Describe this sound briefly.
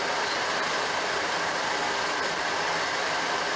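Metal lathe turning a cast-iron vented brake rotor with the cutting tool skimming its face.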